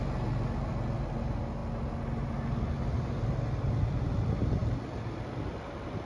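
A 2009 John Deere 8320R tractor's six-cylinder diesel engine idling steadily, dipping slightly about four and a half seconds in.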